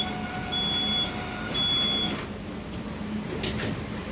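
Bus warning beeper sounding high beeps about once a second as the automatic wheelchair ramp is deployed, stopping about two and a half seconds in. A few clicks follow as the exit doors slide open for the Masats RT1 telescopic ramp.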